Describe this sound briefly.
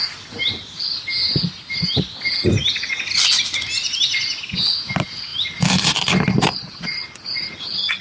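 Plastic toy fruit pieces being handled and pulled apart at their Velcro joins: sharp plastic clicks and knocks and a few short Velcro rasps. Underneath runs a steady, evenly repeating insect chirping with occasional bird calls.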